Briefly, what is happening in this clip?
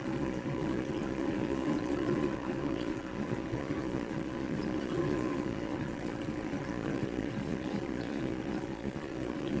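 Reef aquarium pumps running: a steady hum with a constant low tone, over an even wash of moving water and bubbles.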